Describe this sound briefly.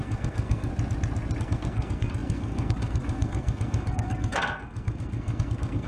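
Small engine of a homemade four-wheel utility vehicle running steadily at idle.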